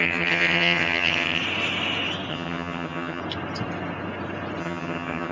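A long draw on a vape: a steady, faint hiss of air and coil for about two and a half seconds that then stops, leaving only faint background noise while the vapour is held and let out.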